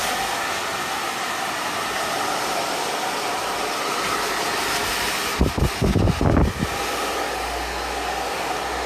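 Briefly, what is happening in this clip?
Handheld hair dryer running steadily, its rush of air carrying a faint steady whine, as hair is blow-dried over a brush.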